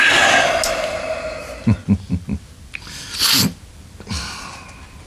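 A man blowing out a loud breath through pursed lips, then a second short, sharp puff of breath about three and a half seconds later, with a few soft knocks in between.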